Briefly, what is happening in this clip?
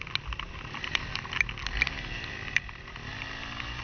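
ATV engine revving, its pitch rising and falling, as the quad's wheels spin in deep mud. Frequent sharp clicks sound over it.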